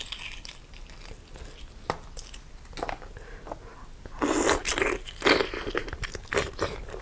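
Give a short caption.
Eggshell of a boiled maodan (fertilised chicken egg) cracking and being peeled by hand, with many small crackling clicks, and close-miked chewing and biting as the egg is eaten, loudest in a few short spells.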